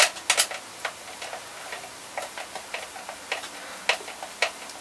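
Screwdriver turning small stainless steel screws into a plastic air-intake snorkel, giving faint irregular clicks, a few sharper ones in the first second and lighter ones scattered after.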